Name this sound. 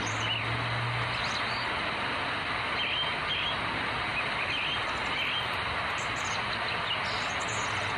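bird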